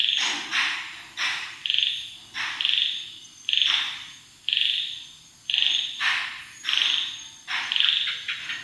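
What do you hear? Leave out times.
An animal calling repeatedly.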